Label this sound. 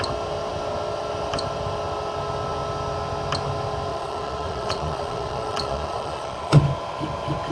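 3D printer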